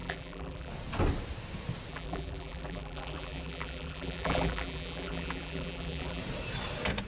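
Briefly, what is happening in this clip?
Steam locomotive approaching slowly, its steam hissing and growing steadily louder as it draws near.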